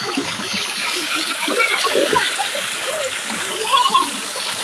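Water pouring from a pipe into a concrete tank, with splashing as people move about in the water.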